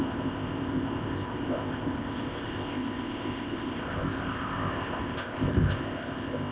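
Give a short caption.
Steady hum of an older MBTA Red Line subway train standing in the station.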